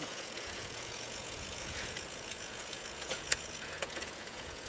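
Giant FastRoad Advanced 1 road bike rolling on asphalt, heard from its handlebar-mounted camera: a steady low rumble of tyres and wind, with a few sharp clicks from the bike, the clearest about halfway through.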